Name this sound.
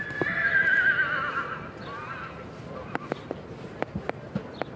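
horse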